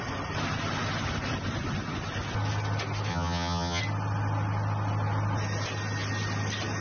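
Steady running noise of a helicopter's turbine engines, with a low steady hum that comes in about two and a half seconds in.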